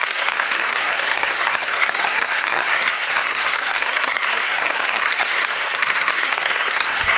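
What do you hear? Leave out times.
Applause: many hands clapping densely and steadily, merging into an even wash with no single claps standing out.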